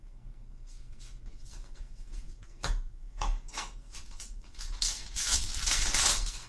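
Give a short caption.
Foil trading-card booster pack wrapper crinkling and tearing open, amid the clicks and flicks of cards being handled.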